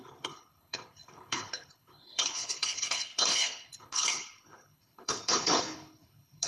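A metal spoon clinking and scraping against a cooking pot while a curry is stirred: about ten separate strokes at an uneven pace, each ringing briefly.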